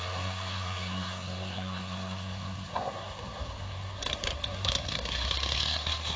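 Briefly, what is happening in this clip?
Diesel engines of a Kubota DC70 combine harvester and a small tracked rice-hauling tractor running steadily.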